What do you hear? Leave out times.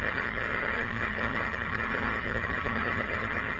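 Dirt bike engine running under the rider, its pitch rising and falling as the throttle is worked.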